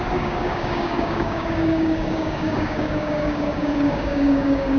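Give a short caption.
Queensland Rail electric multiple-unit train running past on the tracks below.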